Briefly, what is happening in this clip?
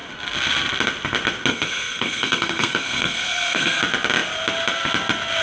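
Fireworks display: a rapid, irregular string of sharp bangs from bursting aerial shells over a steady crackling hiss.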